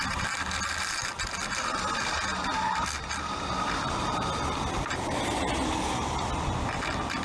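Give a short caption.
Continuous clatter and rattle of a camera on a bicycle's pannier rack as the bike rides over wet pavement, with tyre hiss.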